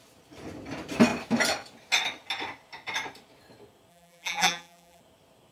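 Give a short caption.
Dishes and metal utensils clinking and clattering in a series of short knocks.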